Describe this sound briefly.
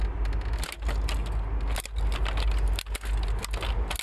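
A fax machine's plastic casing being stomped and trampled under leather riding boots, cracking, snapping and crunching in a rapid, irregular run of sharp impacts, over a steady low rumble.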